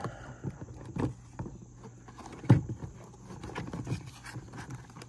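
Handling noise from a multitool's presentation box being opened and the tool lifted out: scattered light clicks and knocks, the sharpest about two and a half seconds in.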